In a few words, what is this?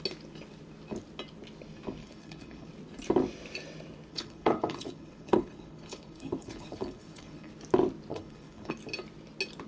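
cutlery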